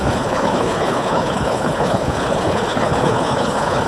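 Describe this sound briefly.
Atlantic Ocean surf breaking and washing up the beach, a steady wash of noise, with wind on the microphone.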